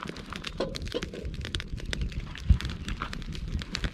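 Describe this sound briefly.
Small wood campfire crackling, with frequent sharp pops and snaps.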